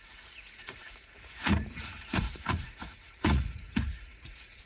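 A short run of dull knocks and thumps, about five between one and a half and four seconds in, the first the loudest.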